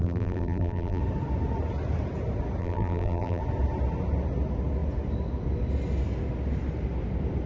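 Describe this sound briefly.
Kawasaki Heavy Industries C151 metro train moving along the platform behind the screen doors: a steady rumble with a faint whine.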